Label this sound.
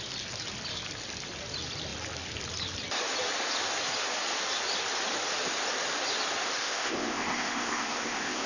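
waterfall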